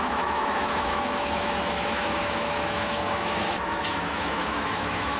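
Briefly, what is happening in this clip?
Handheld shower spraying hot water onto tiled walls and a glass bath screen, rinsing off bathroom cleaner after scrubbing. It is a steady rush of water whose loudness shifts as the spray moves across the surfaces.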